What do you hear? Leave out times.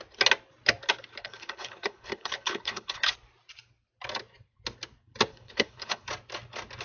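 Phillips screwdriver turning out the small screws that hold an all-in-one computer's LCD screen to its base.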